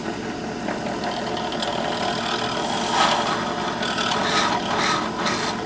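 Benchtop drill press running, its bit boring out a screw hole in a 3D-printed plastic enclosure. The motor hums steadily, with the scraping of the bit cutting the plastic louder in the second half.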